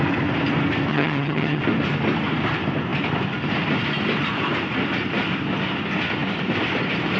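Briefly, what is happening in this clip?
Diesel locomotive passing under power.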